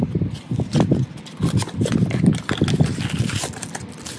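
Handling noise from opening a cardboard gift box: a string of light knocks and rubbing as the box is turned and its lid opened, then crinkling bubble wrap as the wrapped glass cup is lifted out in the later half.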